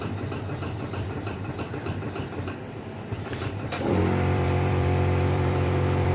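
Vibratory bowl feeder for micro-USB charging pins switching on with a sudden steady electric buzz about three and a half seconds in. Its sensor has restarted the feed because the pins on the track have run low. Before that, machinery ticks lightly and evenly.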